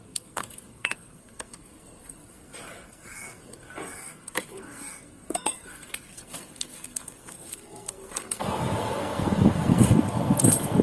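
Scattered metallic clinks and taps of a wrench and loosened nuts against the steel casing of a Bajaj auto rickshaw two-stroke engine as the shifter cover is unbolted and lifted off. About eight and a half seconds in, a loud steady rushing noise sets in.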